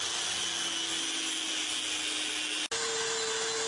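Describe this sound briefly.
Angle grinder with an abrasive disc grinding the bevel of a hardened steel knife blank made from a bearing race.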